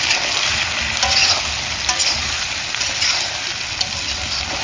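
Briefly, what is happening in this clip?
Fried soya chunks, vegetables and freshly added ground spices sizzling in a hot kadai while being stirred. Irregular scrapes and knocks against the pan sound over a steady frying hiss.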